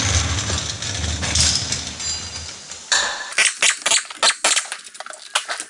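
Impact wrench running for about three seconds on the bolts of the engine's front cover, followed by a run of sharp, irregular metallic clicks and clanks as tools and parts are handled.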